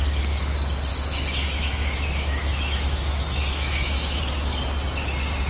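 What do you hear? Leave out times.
Many small birds chirping and singing at once, short calls scattered throughout, over a steady low rumble.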